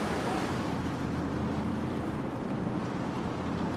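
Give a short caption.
Boats motoring past, engines running under a steady rush of water and wind on the microphone. First comes a Yamaha 275SD jet boat.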